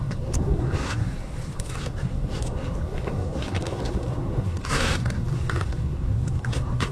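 A spoon scraping and spreading peanut butter onto a slice of bread, with scattered light clicks and scrapes of handling the bread and utensils, and a short rustle about four and a half seconds in.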